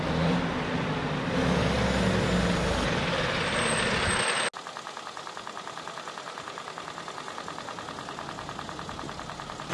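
Fire engine driving along a city street: engine and road noise. It cuts off suddenly about four and a half seconds in, giving way to a quieter engine idling with a fast, even ticking.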